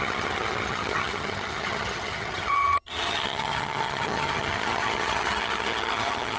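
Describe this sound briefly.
Heavy diesel trucks climbing a steep hairpin bend, engines running under load.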